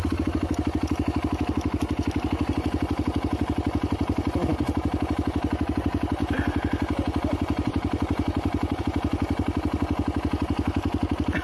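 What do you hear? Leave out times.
Honda CRF trail motorcycle engine idling steadily, heard from on the bike.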